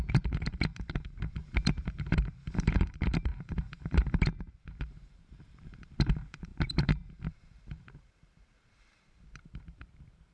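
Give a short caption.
Gusty wind buffeting an action camera's microphone.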